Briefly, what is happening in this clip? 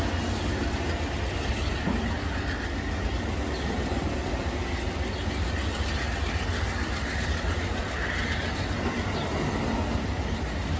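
Amtrak passenger train's stainless-steel coaches rolling past close by.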